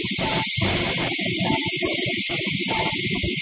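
Steady hiss with faint, indistinct room noise beneath it.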